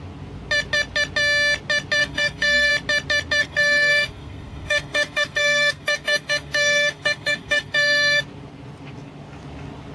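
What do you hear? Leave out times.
Homebrewed Morse code practice oscillator sounding a steady tone through its buzzer, keyed on and off with its micro switch in short dots and longer dashes, in groups with brief pauses.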